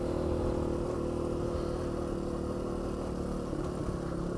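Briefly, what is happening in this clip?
Suzuki DR350 single-cylinder four-stroke trail bike engine running steadily under way.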